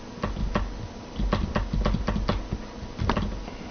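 A dozen or so light, irregularly spaced clicks of a computer keyboard and mouse being worked, over a faint low hum.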